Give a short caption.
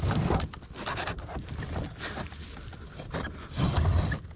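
Irregular scraping, rubbing and knocking as a freshly cut piece is pushed and worked into place to make it fit.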